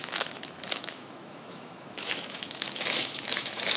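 Small clear plastic bags holding miniature pieces crinkling as they are handled. There is a short spell at the start, then a lull, then steadier crinkling from about one and a half seconds in.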